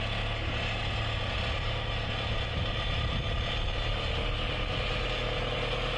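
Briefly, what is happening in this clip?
A John Deere 6400 tractor's four-cylinder diesel engine running steadily as the tractor drives.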